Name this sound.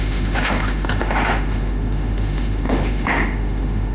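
plastic bag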